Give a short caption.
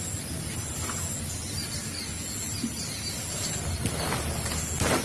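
Bare feet and hands striking a concrete patio: a few light taps.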